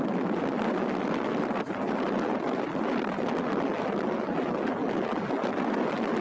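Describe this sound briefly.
Steady wind rush over the microphone of a moving motorcycle.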